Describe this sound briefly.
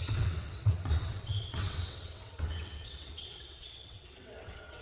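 Basketball bouncing on a gym floor amid repeated sharp knocks and short high squeaks, with indistinct voices echoing in a large hall.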